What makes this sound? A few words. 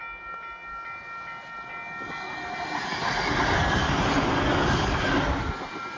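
train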